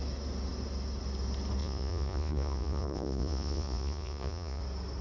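Pickup truck door being opened: a latch click about two and a half seconds in, then a few faint knocks, over a steady low hum and a steady high-pitched whine.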